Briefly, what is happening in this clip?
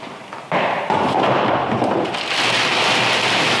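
Large clear plastic wrapping bag crinkling and rustling as it is pulled up and off a grill and bunched together.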